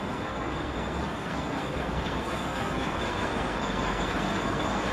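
Steady rushing noise with a low rumble and a faint high-pitched whine.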